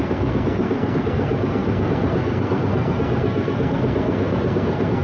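An engine idling steadily with a fast, even throb.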